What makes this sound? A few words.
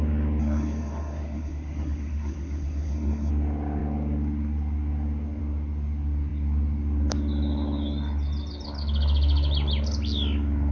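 wind, bird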